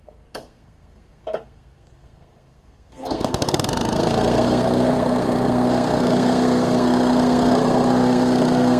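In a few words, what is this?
lawn mower engine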